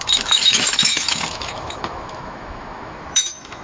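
Metal sockets and wrenches clinking and rattling against each other in a plastic crate as a hand rummages through them: a dense clatter in the first second and a half, then a single sharp clink near the end.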